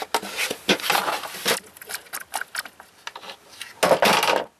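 Hard plastic motorcycle tail part being handled and worked with a hand tool: irregular clicks, knocks and scraping, with a longer scrape about a second in and a loud one about four seconds in.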